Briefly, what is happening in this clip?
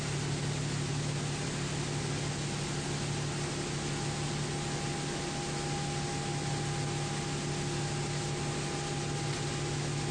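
Steady hum and hiss of a powered-up CNC turning center, with its low drone joined by a faint higher whine.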